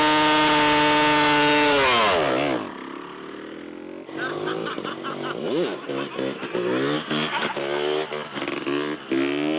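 Two-stroke motocross bike held at high revs during a burnout, then the revs fall away about two seconds in. After that the engine revs up and drops back again and again as the bike rides off.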